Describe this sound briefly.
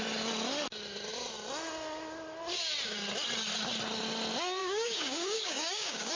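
Radio-controlled car's motor revving, its pitch rising and falling.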